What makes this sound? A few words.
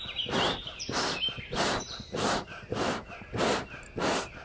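bellows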